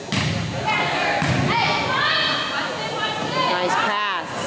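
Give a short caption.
Volleyball rally in a gymnasium.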